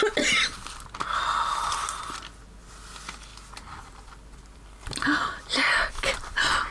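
A woman coughing, two bouts of short coughs about five seconds apart, with a stretch of paper rustling between them as wrapping and waxy paper are handled.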